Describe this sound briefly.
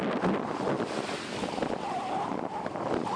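Wind buffeting the microphone over choppy lake water, with small waves lapping steadily.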